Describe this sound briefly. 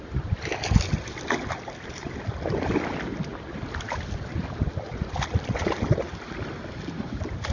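A hooked fish splashing at the water's surface, several short splashes at irregular moments, over wind noise on the microphone.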